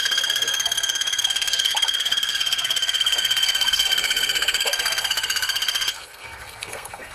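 Flameback woodpecker giving a long, loud, fast, even trilling rattle for about six seconds, which then stops abruptly.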